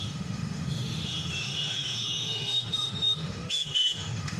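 Busy street noise: a steady low rumble of traffic with high-pitched vehicle horns tooting through the middle, and the sound drops out briefly just before the four-second mark.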